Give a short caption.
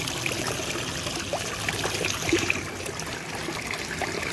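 Small trickle of water falling over rocks into a shallow pool, a steady splashing dribble.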